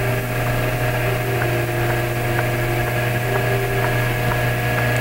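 Steady low electrical hum with faint, regular ticks about once a second.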